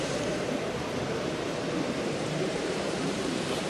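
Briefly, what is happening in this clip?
Steady noisy hubbub of a busy exhibition hall, with faint, indistinct voices mixed in.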